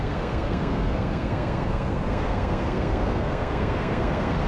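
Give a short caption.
Loud, steady rush of the Iguazu Falls at the Devil's Throat, with floodwater pouring over the falls and churning below.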